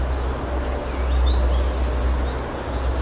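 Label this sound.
songbird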